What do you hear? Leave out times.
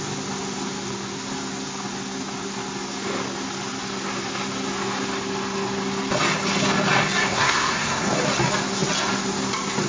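Chopped tomatoes sizzling as they hit hot oil in a large pot, with a long metal spatula stirring and scraping through them.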